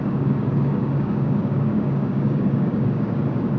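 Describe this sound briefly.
An Ingersoll-Rand portable air compressor's engine starts up and settles into a steady run.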